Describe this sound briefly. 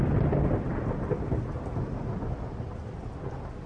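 Thunderstorm.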